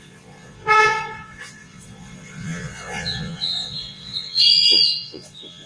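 A short, horn-like toot about half a second in, then a second, higher-pitched tone lasting about half a second shortly before the end.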